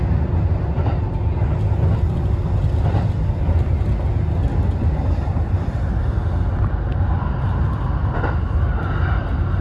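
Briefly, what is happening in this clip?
Kintetsu express train running at speed, heard from inside the front car: a steady low rumble of wheels on rail.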